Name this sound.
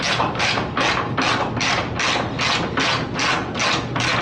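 ratchet wrench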